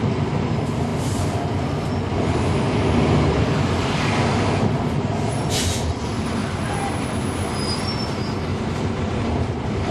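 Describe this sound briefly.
2011 NABI 416.15 transit bus heard from its back seat, its Cummins ISL9 inline-six diesel and ZF Ecolife automatic running under way with the radiator fan on.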